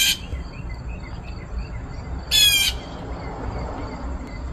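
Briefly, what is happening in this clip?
Blue jay giving harsh alarm calls, a warning.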